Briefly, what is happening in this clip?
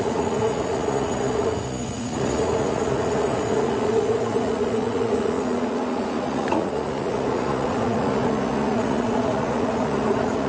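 Thermwood CNC router's spindle running at 14,500 rpm while the machine works through a program: a steady whine over a rushing noise, with the tone dipping briefly a few times.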